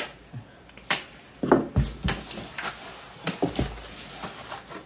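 A knife slitting open a cardboard comic-book mailer, then the stiff cardboard being handled. The sound is a string of separate sharp taps, scrapes and knocks.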